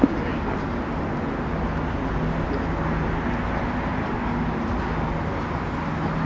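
City street ambience with a vehicle engine running steadily under the general traffic noise. There is one short knock just after the start.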